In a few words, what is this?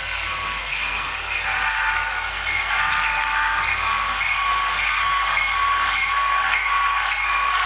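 model train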